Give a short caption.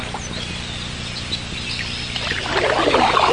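Canoe paddle stroke.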